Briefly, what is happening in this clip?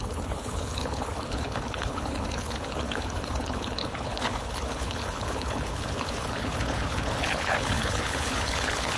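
Flour-coated meat kebabs deep-frying in hot oil: a steady sizzle with scattered crackles and pops, growing slightly louder.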